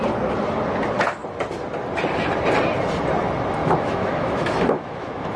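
Din inside a crowded commuter train carriage as passengers board, with a few sharp knocks along the way. A thin steady tone comes in about two seconds in.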